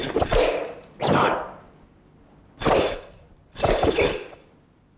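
Nunchaku swishing through the air in a film fight. First comes a fast flurry of swishes and sharp clacks, then three separate whooshing swings over the next few seconds.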